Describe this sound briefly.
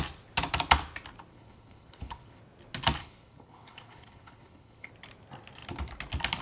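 Typing on a computer keyboard: bursts of keystroke clicks with short pauses between runs.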